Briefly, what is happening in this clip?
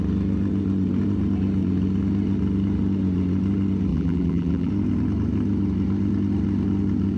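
A Porsche 911 race car's flat-six idles steadily.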